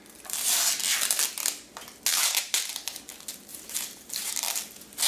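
Plastic shrink wrap crinkling and tearing as it is peeled off the meat loaf pan parts, in several rustling bursts. The longest comes about half a second in and the loudest near the end.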